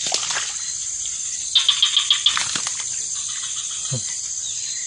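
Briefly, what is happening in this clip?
Steady high-pitched insect chorus.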